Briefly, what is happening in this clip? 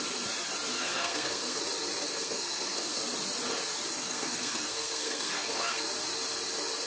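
Large bandsaw running steadily while its blade cuts through a wooden plank: an even, high hiss over a steady hum.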